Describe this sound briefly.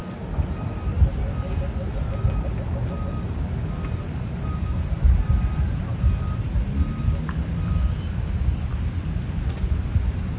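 Crickets and other insects.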